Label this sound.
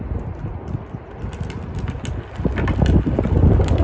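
rumble and voice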